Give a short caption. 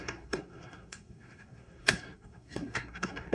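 Pry pick and metal spudger working around the seam of an M4 Mac mini's bottom cover, with irregular sharp clicks and soft scraping as the cover is levered loose.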